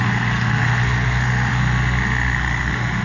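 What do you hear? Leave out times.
Diesel engine of a Komatsu crawler excavator running with a steady low hum while the machine digs and swings to load a dump truck.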